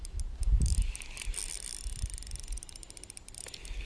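Spinning reel being wound, giving quick runs of even clicks that stop and start. Low buffeting on the microphone around a second in.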